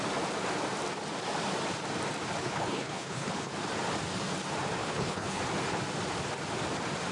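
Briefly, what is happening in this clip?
Heavy rain and gusting wind in a summer thunderstorm, a dense steady hiss of downpour, with wind buffeting the microphone.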